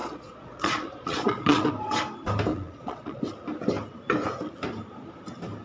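A wooden spatula scraping and stirring a thick, sticky mango burfi mixture around a nonstick pan, in irregular strokes about two to three a second.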